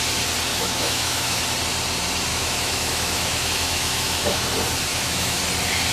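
Steady hiss of a water spray rinsing cleaner and grime off a car's engine bay, with a faint steady low hum underneath.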